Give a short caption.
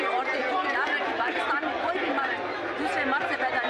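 A woman talking amid the chatter of a tightly packed crowd, with several voices overlapping throughout.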